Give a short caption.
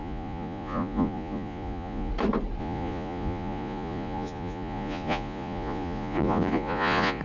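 Handling noise from working on an opened LED TV.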